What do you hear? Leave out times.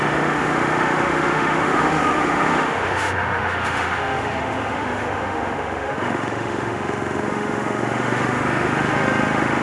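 Yezdi Roadster's 334 cc single-cylinder engine and exhaust running as the motorcycle is ridden through a string of bends.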